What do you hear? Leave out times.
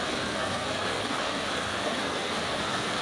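A small spring-runoff waterfall, its water cascading steadily over rocks into a brook with an even rushing splash.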